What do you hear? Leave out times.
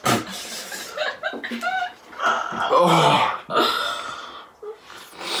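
A woman laughing and gasping, starting with a sharp noisy burst of breath.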